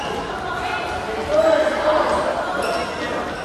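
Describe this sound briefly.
Volleyballs bouncing and being struck on a gym floor in a busy drill, over the overlapping voices and calls of many players, all echoing in a large sports hall.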